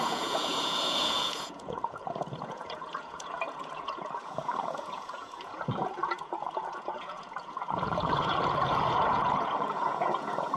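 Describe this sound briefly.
Scuba regulator breathing heard underwater.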